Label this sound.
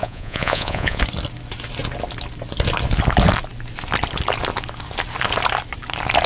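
pouch handling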